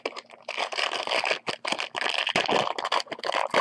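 A plastic trading-card pack wrapper crinkling and being torn open by hand: a dense run of crackles that starts about a second in, with a sharp crackle near the end.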